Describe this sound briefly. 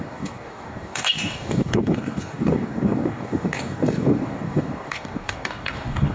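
Baseball bats striking balls in batting practice.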